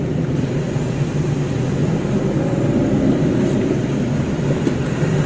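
Steady drone of engine and road noise inside the cab of a moving vehicle, with an even low hum throughout.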